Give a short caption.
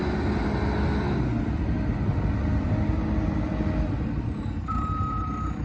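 2010 JCB 3CX backhoe loader's diesel engine running while the machine drives and maneuvers.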